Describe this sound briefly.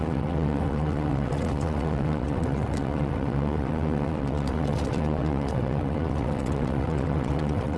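Steady airliner cabin noise: the even, continuous roar of the engines and airflow with a faint steady hum through it. Faint short crinkles from the snack bag being handled come through now and then.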